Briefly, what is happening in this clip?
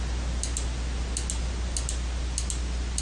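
Computer mouse clicking repeatedly.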